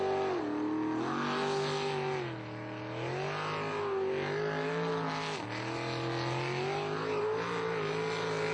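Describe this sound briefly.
Sprint jet boat's engine running hard.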